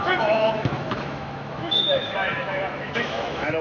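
Players shouting and calling to each other during a five-a-side football game, with a few sharp thuds of the ball being kicked. A short high whistle comes about two seconds in.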